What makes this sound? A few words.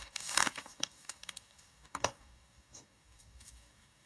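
card pack wrapper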